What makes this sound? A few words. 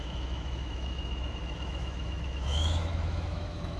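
tractor engine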